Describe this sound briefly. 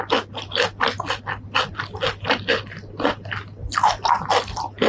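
Close-miked crunching and chewing of crisp raw green vegetable stems.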